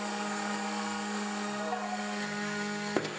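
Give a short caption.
Hydraulic power unit running steadily: a loud pump-and-motor hum with many overtones.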